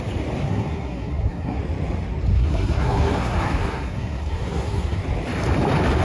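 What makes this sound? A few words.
waves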